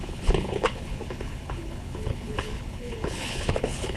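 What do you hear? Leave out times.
Cardboard box being turned over in the hands: faint rubbing and a few soft taps.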